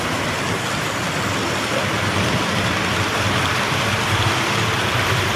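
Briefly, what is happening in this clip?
Model freight train running past behind model diesel locomotives: a steady noise of wheels rolling on the track with a low hum underneath.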